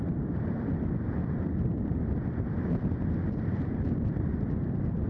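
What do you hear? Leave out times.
Steady, loud wind rush on the microphone mixed with the drone of an ultralight trike's engine and pusher propeller in cruise flight, with the wind gusting a little louder a few times.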